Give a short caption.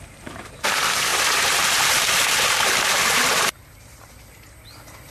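A large basin of water poured out in one go, splashing over a heap of raw beef intestines and tripe on banana leaves.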